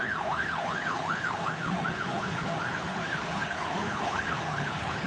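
Emergency vehicle siren yelping, its pitch sweeping quickly up and down about three times a second and fading near the end, over a steady rumbling noise.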